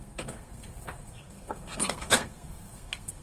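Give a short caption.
Woodworking power tool run in two short loud bursts with a wavering whine.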